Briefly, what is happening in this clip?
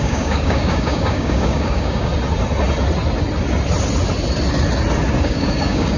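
Freight train cars rolling past on the track: a steady rumble and rattle of wheels on rail.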